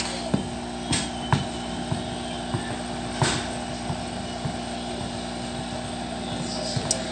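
Steady mechanical hum of aquarium equipment, such as a filter or air pump, with a few sharp clicks and taps scattered through it.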